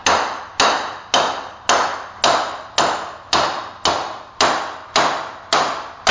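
A soft-face mallet striking the top of a solid stainless steel pump shaft in steady taps, about two a second, each a sharp knock with a short ring. The taps drive the shaft and bearing down through the centrifugal pump's bearing housing until it bottoms out. The last tap is the loudest.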